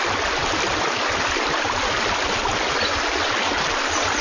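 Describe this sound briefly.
Flowing stream water, a steady, even rush.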